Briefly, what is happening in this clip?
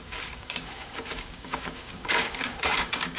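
Irregular sharp metallic clicks and rattles of a wrench working on a mountain bike's pedal spindle at the crank arm, as the pedals are taken off and new ones fitted.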